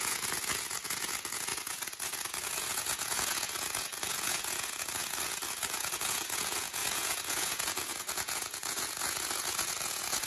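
Consumer ground fountain firework spraying sparks: a steady hiss thick with rapid small crackles.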